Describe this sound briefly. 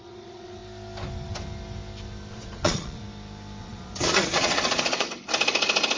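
Impact wrench hammering bumper-to-frame mounting bolts tight through an 18 mm impact socket.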